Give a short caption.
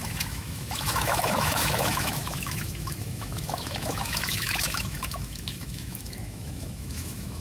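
Water trickling and splashing as mesh tube eel traps are lifted out of a muddy creek and a man wades through waist-deep water.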